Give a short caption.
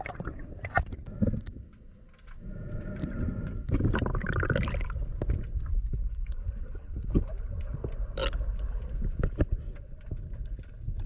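Underwater sound from a diver's camera housing: a muffled low rumble of moving water with bubbling and scattered sharp clicks.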